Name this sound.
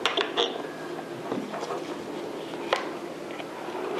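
action camera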